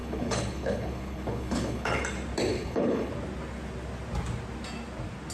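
Glass bottles and dishes clinking and knocking as they are handled and put away in a lower kitchen cabinet: a string of separate knocks and clinks, the loudest about three seconds in.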